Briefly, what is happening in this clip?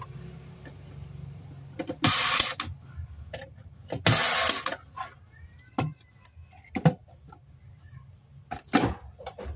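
Workbench handling noise while repairing a TV.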